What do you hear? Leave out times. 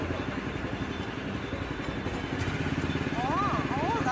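Small petrol engine running steadily, driving a sugarcane juice crusher.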